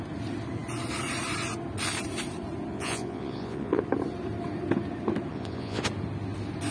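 Moisture-displacing aerosol spray can hissing in bursts onto an angle grinder's head: a long spray about half a second in, a few short ones after it, and another near the end. A few light knocks in between.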